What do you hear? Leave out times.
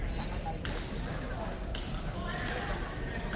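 Badminton rackets hitting shuttlecocks on several courts at once.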